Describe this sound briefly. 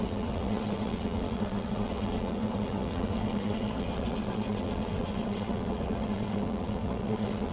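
Small handheld torch hissing steadily as its flame is passed over wet acrylic paint to pop surface air bubbles, over a steady low hum.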